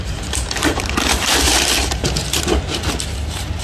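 Tissue paper in a cardboard shoebox crinkling and rustling as a hand pushes it aside and lifts a running shoe out. The crackles come in irregular bunches and thin out near the end.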